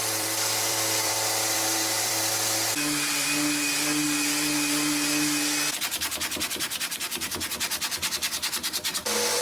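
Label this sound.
sander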